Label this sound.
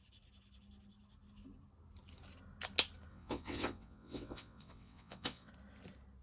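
marker pen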